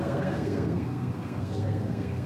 white stones cafe - White Stones Cafe - retracing Joe's footsteps around Portland
This was a destination I especially wanted to visit because fellow aporee comrade Joe Stevens made a recording here. I have a personal project that involves recording the sounds of Portland and I sought some guidance in this matter within Joe's catalogue of aporee uploads. I have added in some places of my own on this trip, but Joe's recordings have been a kind of compass, a starting point from which to enter into the sonic textures of the island. Joe was known to many in our community and sadly passed away last year... I like remembering him in the places where he went to make recordings and sitting in the same places where he went. I like to think that he also sat and drank coffee and listened to the tinny little speakers, the boomy acoustics, the traffic outside, the milk frother hissing, the change in the till at White Stones Cafe.
Portland, Dorset County, UK, 24 July 2015, 13:36